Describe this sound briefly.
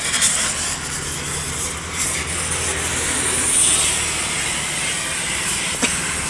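Oxy-fuel gas welding torch hissing steadily as its flame heats and welds a rusted scooter silencer.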